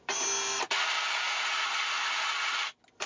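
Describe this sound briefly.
DeLonghi Magnifica ESAM 4200 bean-to-cup machine grinding the coffee dose for a single shot with its built-in grinder.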